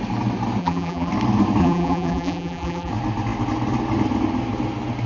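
A 6.0-litre LQ4 V8 with an aftermarket camshaft idling steadily through dual 3-inch exhausts.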